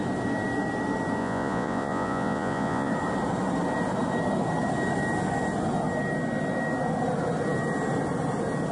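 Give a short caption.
A regenerative side-channel vacuum blower on a CNC router is starting up.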